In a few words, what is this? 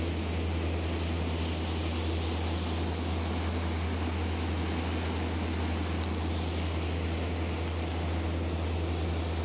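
motorboat engine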